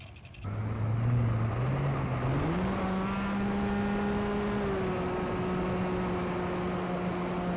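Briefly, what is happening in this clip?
An RC plane's electric brushless motor (2212, 1400KV) and 8x6 propeller spin up.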